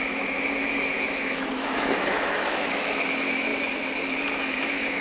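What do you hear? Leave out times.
Sea-Doo GTX155 jet ski engine running steadily, a constant low hum and higher whine over a steady hiss.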